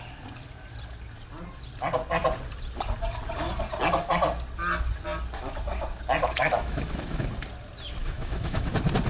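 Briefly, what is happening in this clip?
White domestic ducks calling with harsh, honking quacks in scattered bursts.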